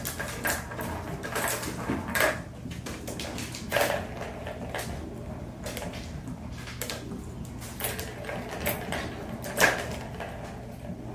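Kittens playing on a hardwood floor: scattered light knocks, taps and scrabbles of small paws and batted toys, with the sharpest knock about nine and a half seconds in.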